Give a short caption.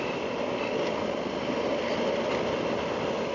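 Yamaha XT1200Z Super Tenere's parallel-twin engine running on the move, over a steady rush of wind noise, picked up by a microphone inside the rider's helmet.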